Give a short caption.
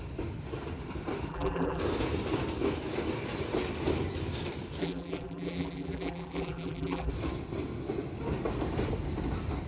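Loaded freight cars rolling past on the rails: a steady low rumble of wheels, with repeated clicks and knocks as the wheels cross rail joints.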